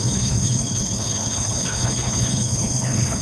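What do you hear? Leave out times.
Steady night chorus of crickets and other insects, a shrill high drone over a faint low hum.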